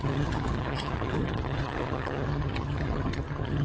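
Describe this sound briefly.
Mountain bike ridden over a dirt forest singletrack, heard from a camera mounted on the rider or bike: a steady rumble of tyres on dirt with frequent clicks and rattles of the bike over bumps.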